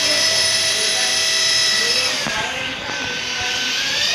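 Sensor ball helicopter toy's small electric motors and rotor blades whirring with a high, steady whine. The pitch drops slightly just after a light knock about halfway through and rises again near the end.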